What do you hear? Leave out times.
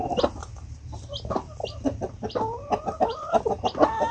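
Mother hen clucking softly and repeatedly, mixed with many short sharp taps of beaks pecking feed off a wooden ledge.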